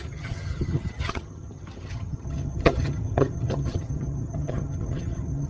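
Scattered knocks and scuffs of a person climbing a wall in sneakers, a few sharp ones standing out over a steady low background hum.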